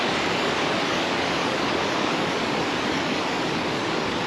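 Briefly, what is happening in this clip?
Langfossen waterfall.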